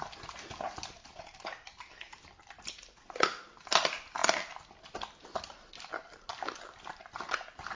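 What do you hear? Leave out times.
Rottweiler eating a raw-meat meal from a plate: wet chewing and biting with irregular sharp clicks and smacks.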